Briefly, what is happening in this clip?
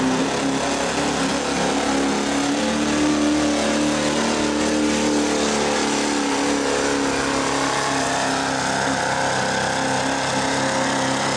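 Diesel pickup truck pulling a sled at a truck pull.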